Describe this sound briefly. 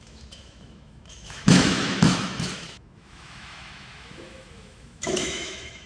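Heavily loaded barbell with bumper plates hitting a rubber gym floor, thudding with the bar and plates clanking and ringing afterwards.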